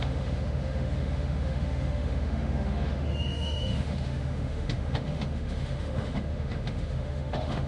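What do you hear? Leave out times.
A heavy vehicle engine running steadily with a deep, even drone.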